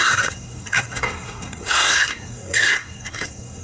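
Short scrapes and clinks of a steel mason's trowel working mortar and gravel at the base of a concrete slab, about six strokes, the longest about two seconds in.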